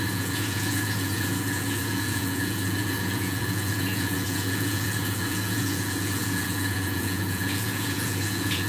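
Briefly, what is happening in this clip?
A steady machine hum with a strong low drone and a few thin, even tones above it, unchanging throughout, with a few faint clicks now and then.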